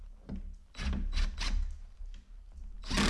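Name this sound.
cordless drill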